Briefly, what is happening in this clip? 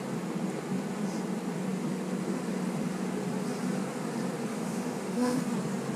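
Honey bees buzzing around an open hive, a steady low hum of many wings.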